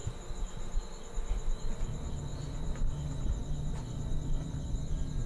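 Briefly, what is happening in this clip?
Night chorus of crickets and other insects: steady high trilling with a row of quick repeated chirps.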